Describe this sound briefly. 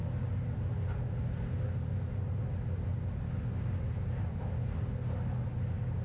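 Boat engine running steadily at speed, with water rushing along the aluminium hull and wind on the microphone at the bow.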